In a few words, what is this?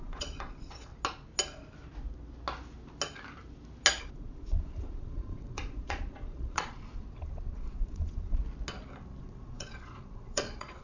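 cutlery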